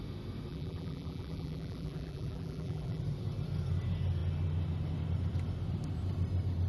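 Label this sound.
engine rumble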